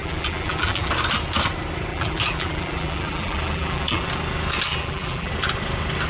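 Light metal clinks and scrapes as a stainless air cleaner canister top is worked down onto its housing and its clamp flange is lined up, about eight sharp clicks scattered through, over the steady low hum of an engine idling.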